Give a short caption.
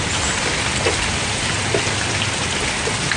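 Rain falling on a shallow pool of still water.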